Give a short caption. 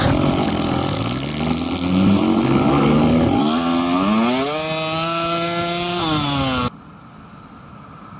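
Dirt bike engine running and revving while riding on snow, its pitch climbing and falling several times.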